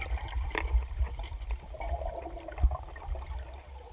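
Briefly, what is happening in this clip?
Underwater sound through a camera housing on a speargun.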